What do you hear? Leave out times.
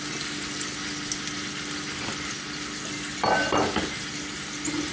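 Oil sizzling steadily under a corn tortilla frying in a small pan, with a few short knocks and scrapes of a utensil on the pans.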